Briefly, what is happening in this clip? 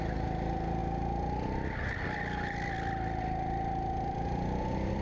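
Go-kart engine running hard, its pitch dipping and climbing over and over as the kart slows for and powers out of corners, with short bursts of tyre squeal in the turns.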